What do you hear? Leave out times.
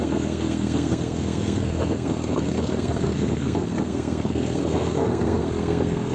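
Supermoto motorcycle engine running while riding, picked up close by a camera mounted on the bike.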